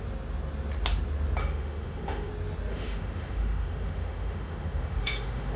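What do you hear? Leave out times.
A wire spider skimmer clinks against a stainless steel pot and a glass bowl while blanched chicken bones are lifted out of the water and dropped into the bowl. There are several short, sharp clinks.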